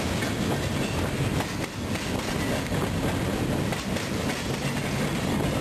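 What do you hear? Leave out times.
Freight train cars rolling past close by: a steady, loud rumble and clatter of steel wheels on the rails, with clickety-clack over the rail joints.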